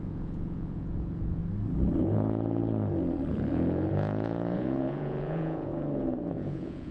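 E46 BMW 3 Series sedan's engine pulling away hard: a steady low running note at first, then revving up and falling back in pitch a few times as it accelerates, fading off as the car drives away near the end.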